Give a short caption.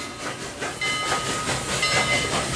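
Steam locomotive whistle sounding several notes at once in the grade-crossing signal.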